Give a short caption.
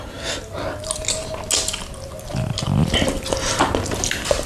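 Wet mukbang eating sounds: chewing and lip-smacking on a mouthful of rice and snapper head in gulai curry, eaten by hand. They come as an irregular run of short wet clicks and smacks.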